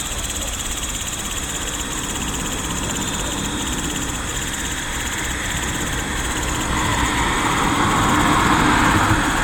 Beside the reservoir, traffic sound, Insect beeps, Dog Barking, Binaural recordings, Sony PCM D100+ Soundman OKM II
1 November 2017, 20:19